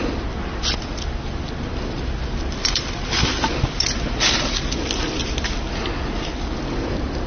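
Metal coins clinking against each other in a cupped hand as more are picked from the soil and added to the pile. Short sharp chinks, loudest about two and a half seconds in, with a few more around one second and three and a half seconds in.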